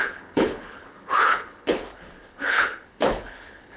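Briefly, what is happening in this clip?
Jump squats with 180-degree turns: a forceful exhale on each jump.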